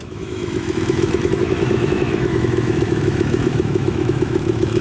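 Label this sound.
dirt bike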